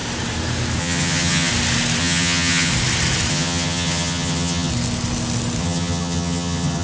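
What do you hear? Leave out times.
Probat G75 coffee roaster running with a steady motor and fan hum.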